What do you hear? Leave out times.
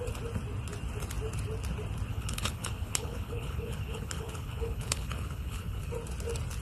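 Split wood logs burning in a homemade perforated tin-can camping fire pit, crackling with irregular sharp pops over a steady low rush of flame.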